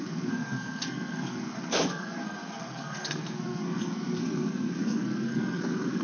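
Pickup truck engine running steadily, heard from inside the cab, with a few sharp clicks or knocks, the loudest about one and a half seconds in.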